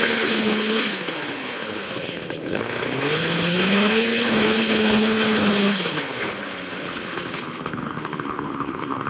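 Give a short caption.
Gas chainsaw ripping lengthwise through a log at high revs.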